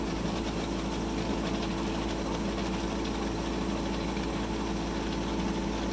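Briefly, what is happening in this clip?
Bobcat E10 mini excavator's diesel engine running steadily under load, driving a hydraulic EE-DC1 drum cutter that grinds into a sandstone boulder.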